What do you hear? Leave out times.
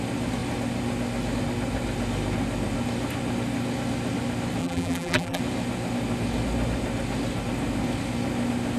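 Gorman HDH CNC coil winder running steadily, its 1-horsepower permanent-magnet DC motor turning the spindle as it winds two strands of 11-gauge copper wire onto coil forms: an even machine hum with a steady low tone.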